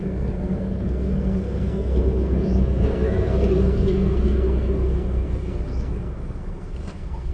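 A motor engine going past: a steady low engine hum that swells to its loudest about halfway through and then slowly fades.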